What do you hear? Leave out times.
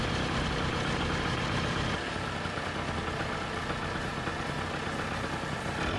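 A 1984 Honda Aero 125 scooter's freshly revived engine running at a fast, busy idle.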